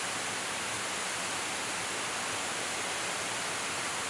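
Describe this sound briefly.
Waterfall pouring into a rock pool: a steady, even rush of falling water.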